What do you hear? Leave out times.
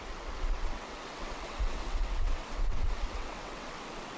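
Sea surf breaking and washing over dark lava rocks, a steady rushing hiss, with wind buffeting the microphone in uneven low gusts.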